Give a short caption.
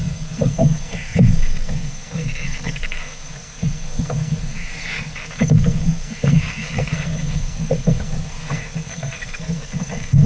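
Small waves lapping and knocking against the plastic hull of a Hobie Outback kayak, with many irregular bumps and thuds.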